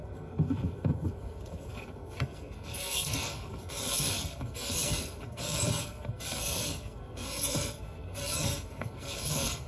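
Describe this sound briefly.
Hand plunger pump drawing stale fuel out of a car's fuel tank through a hose, with a rasping swish on each stroke. A few knocks and rubs come first.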